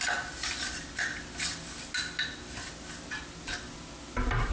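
Light, scattered clicks of the hard parts of a figure display stand being handled, then a louder knock and thud near the end as the stand's post is set into its base on the table.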